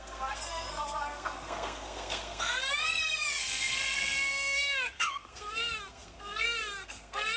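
Baby crying: short fussing sounds at first, then a long wailing cry about two and a half seconds in, followed by a string of shorter rising-and-falling cries about once a second.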